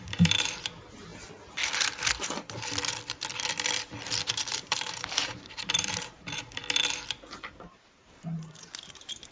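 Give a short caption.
Loose plastic Lego bricks clattering and clicking as hands rummage through a pile and fit bricks together. The sound comes in busy spells of dense rattling.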